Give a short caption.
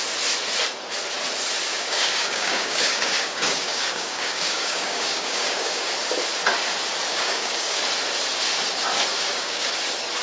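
Wet sanding by hand: sandpaper on a sanding block rubbing over the wet painted body panel of a 1993 Mustang GT, a steady scratchy hiss.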